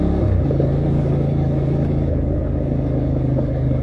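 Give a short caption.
Honda XL750 Transalp's 755 cc parallel-twin engine running under way as the bike slows on gravel. Its pitch holds steady for stretches and drops or dips several times.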